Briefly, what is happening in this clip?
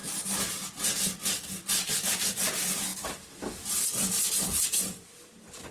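Rapid, continuous scraping of an old wooden beam with a hand tool, stripping away its crumbling, dusty surface wood, with a steady low hum underneath.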